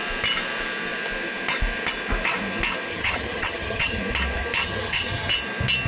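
Blacksmith's hammer striking red-hot steel on an anvil, drawing a split bar end out to a point: a steady run of ringing blows, about two and a half a second, with a short pause about half a second in.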